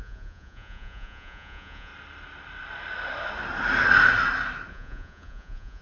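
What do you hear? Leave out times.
A Mercedes-Benz van passes close by at speed.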